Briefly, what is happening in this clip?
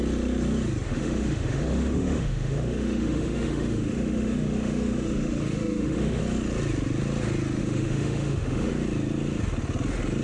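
Off-road dirt bike engine revving up and dropping back again and again as the throttle is worked over rough trail, heard from on the bike.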